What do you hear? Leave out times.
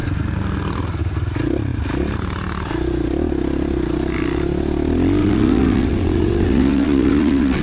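KTM SX-F Factory Edition motocross bike's four-stroke single-cylinder engine being ridden hard on the track. Its pitch keeps rising and falling as the throttle is opened and closed through the gears.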